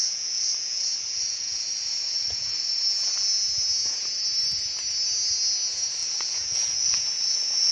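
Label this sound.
insects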